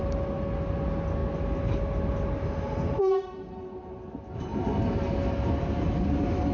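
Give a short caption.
Electric trains in a station: a commuter electric train passing close along the platform, its wheels rumbling on the rails with a steady high whine.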